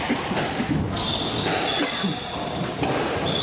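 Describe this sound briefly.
Squash rally: the hard rubber ball cracks sharply off rackets and court walls again and again, while players' shoes squeak briefly on the wooden floor.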